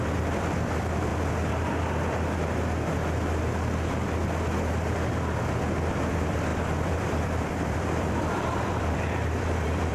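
Steady low hum with an even hiss behind it, the room tone of an indoor rink, with no clear single events.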